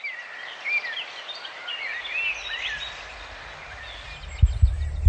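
Birds chirping and singing over a soft outdoor hiss. About four seconds in, a low hum starts with low thumps coming in pairs at a steady beat, and these thumps are the loudest sound.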